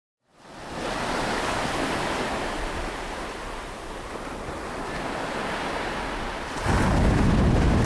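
Steady rushing noise that fades in about half a second in and becomes much louder and deeper about seven seconds in.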